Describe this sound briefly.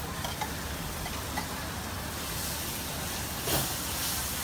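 Squid sizzling on a hot flat-top griddle over a steady hum of street traffic.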